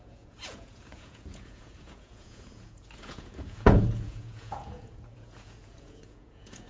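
Backpack zips pulled in several short rasps and the bag's fabric rustling as it is opened and handled. About halfway through, a single sharp thump is the loudest sound.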